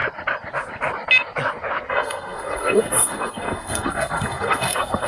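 English setter panting hard at close range, with one brief high whine about a second in, over quick rustling footsteps in dry crop stubble.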